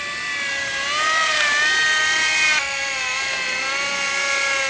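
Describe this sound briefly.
Model helicopter's motor and rotors whining in flight, converted from a coaxial Graupner Koala to a single fixed-pitch main rotor with a driven tail rotor. The whine keeps rising and falling in pitch as the rotor speed changes, which is how a fixed-pitch helicopter climbs and descends, over a steadier high tone.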